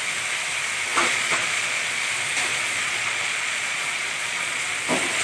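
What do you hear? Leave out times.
Vegetables with freshly added chopped tomato frying in oil in a metal karai on a gas flame, a steady sizzle.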